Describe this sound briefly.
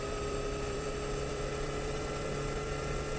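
Kawasaki Z900RS inline-four engine through its stock full exhaust system, pulling steadily under way with the pitch slowly rising as it gains speed.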